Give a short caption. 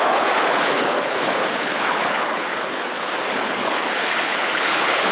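Small sea waves breaking on a pebble beach.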